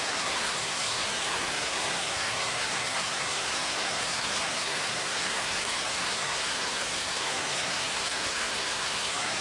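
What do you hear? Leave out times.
Steady, even hiss like falling rain, unchanging throughout.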